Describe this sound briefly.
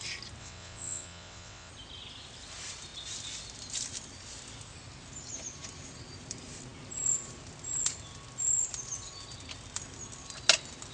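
Small kindling fire of wood shavings, split sticks and twigs catching and crackling, with irregular sharp snaps and pops as the wood burns; small birds chirp in the background.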